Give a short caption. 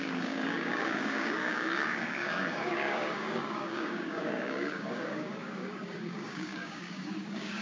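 Motocross dirt bike engines running hard around the track, several bikes revving and easing off in turn, with a voice mixed in throughout.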